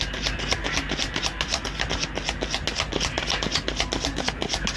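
A deck of tarot cards being shuffled by hand: a steady run of quick, light card clicks and flicks, several a second.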